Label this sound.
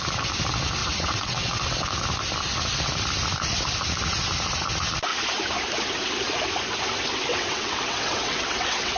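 campfire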